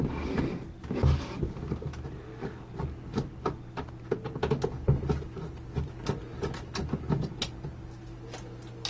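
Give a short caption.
Screwdriver undoing the screws on the underside of a Radiotehnika U-101 stereo amplifier's case: a run of small clicks, scrapes and rattles, with a few heavier knocks as the amplifier is turned over on the desk, over a steady low hum.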